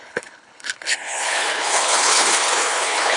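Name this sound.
burning matches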